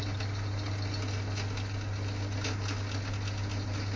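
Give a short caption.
Bench drill press motor running steadily with a strong low hum while a small pilot hole is drilled through a rod for a split pin.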